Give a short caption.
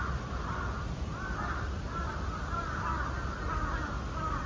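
Birds calling in a continuous jumble of short, overlapping calls.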